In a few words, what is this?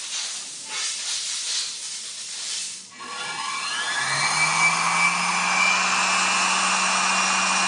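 spindle motor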